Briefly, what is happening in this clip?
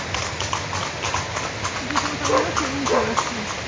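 Footsteps clicking irregularly along a path, over the steady rush of a waterfall.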